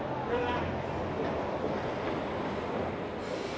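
Traffic on a busy city street: a steady low engine drone from passing vehicles over road noise.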